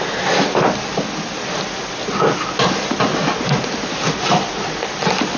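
Fleece being stuffed into a small box by hand: soft rustling with scattered light clicks and taps, and one sharper click about two and a half seconds in.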